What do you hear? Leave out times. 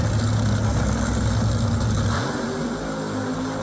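Top Fuel dragster's supercharged, nitromethane-burning V8 running loud and steady at idle.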